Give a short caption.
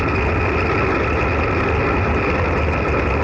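Steady wind rush over an action camera's microphone with tyre and road noise from a road bike riding at about 40–50 km/h, an even, unbroken rumble with a faint steady whine above it.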